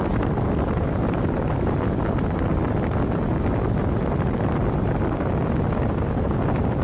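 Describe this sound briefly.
Wind buffeting the microphone on open water: a steady low rumble with hiss above it.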